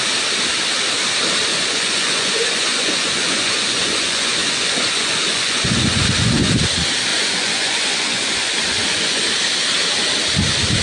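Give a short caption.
Tall waterfall rushing steadily as it plunges into its plunge pool, a constant, even roar of falling water. Three brief low rumbles break in.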